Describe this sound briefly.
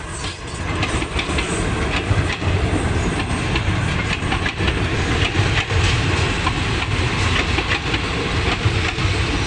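Passenger train coaches rolling past on steel rails, the wheels running with frequent clicks over the track.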